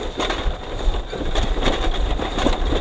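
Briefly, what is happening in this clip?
Dry leaves and twigs crunching and snapping in irregular crackles, over a steady low rumble.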